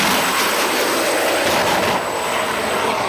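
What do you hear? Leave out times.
Jet engine on a jet-powered port-a-john running, a loud, steady rush of noise.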